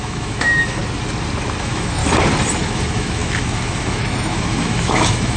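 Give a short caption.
Dodge Ram 2500 pickup crawling over a rocky trail.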